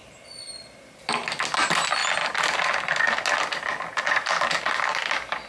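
A glass straw stirring iced coffee in a glass, with ice cubes clinking and rattling against the glass for about four seconds before stopping abruptly.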